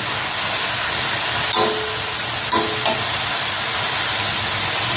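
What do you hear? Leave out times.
Minced meat sizzling as it fries in a metal wok.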